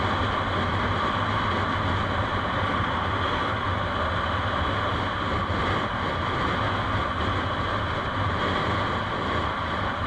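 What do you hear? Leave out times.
Steady driving noise of a moving road vehicle.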